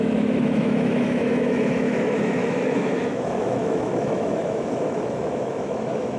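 Small engine of a motorised rail trolley (draisine) running as it travels along narrow-gauge track. A steady hum gives way about three seconds in to a rougher engine sound, which fades a little near the end.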